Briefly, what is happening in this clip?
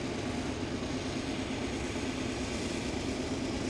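Diesel locomotives hauling a loaded coal train upgrade, a rebuilt SD30C-ECO trailing the lead unit. Their steady engine drone grows louder as the train comes out of the tunnel and draws near.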